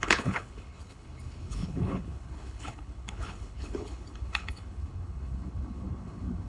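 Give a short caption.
Wooden-handled hand carving tool scraping and picking at a carved relief.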